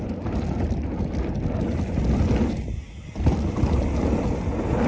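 Wind buffeting the microphone of a handlebar-mounted phone on a mountain bike riding fast down a dirt trail, over the rumble of tyres on dirt and rattling as the bike hits bumps. The noise eases briefly a little past halfway.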